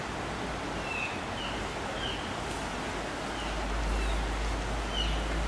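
Steady rush of river rapids, with a small bird giving a string of short, high chirps over it. A low rumble comes in about three and a half seconds in.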